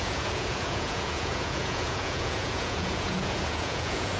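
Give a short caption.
Steady heavy rain falling outside, a continuous even hiss.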